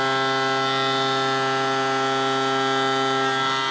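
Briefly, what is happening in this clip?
Tormach CNC mill driving a 3/4-inch ShearHog indexable cutter as it rough-mills a metal plate under mist coolant.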